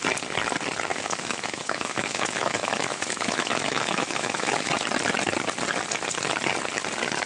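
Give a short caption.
Rain falling steadily onto wet paving: an even hiss made of countless small drop impacts.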